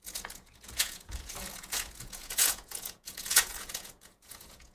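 Foil wrapper of a Panini Phoenix football card pack being torn open and crinkled by hand, an irregular crackling with a few sharp louder crackles.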